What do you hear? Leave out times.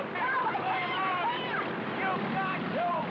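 Airboat engine and propeller running steadily.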